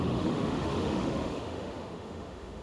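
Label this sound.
ocean surf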